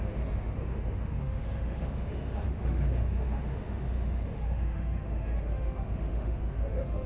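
City tour bus on the move: a steady low rumble of engine and road noise, with indistinct voices of people around and two brief faint high whines.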